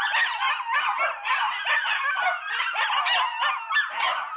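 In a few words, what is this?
dog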